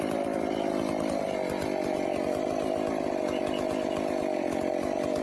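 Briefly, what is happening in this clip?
Two-stroke gasoline chainsaw running continuously, its engine speed shifting a couple of times.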